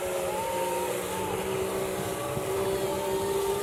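Watercraft engines running at speed, a steady drone whose pitch drifts slowly, over a loud rush of wind and water.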